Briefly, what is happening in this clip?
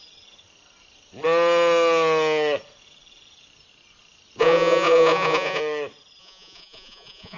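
Sheep bleating.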